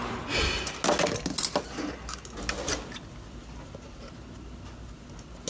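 A quick cluster of light clicks and rattles from small hard parts being handled on a workbench about a second in, a couple of faint ticks, then quiet room tone.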